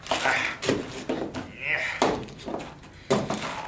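A man's voice, indistinct, mixed with a few knocks of objects tumbling about in a wicker basket.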